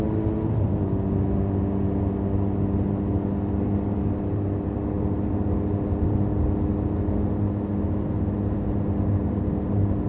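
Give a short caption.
Benelli 502C's 500 cc parallel-twin engine through its stock exhaust, heard onboard while riding at a steady road speed.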